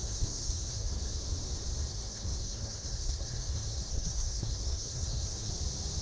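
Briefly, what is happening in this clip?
Outdoor ambience: wind rumbling on the microphone under a steady high-pitched hiss.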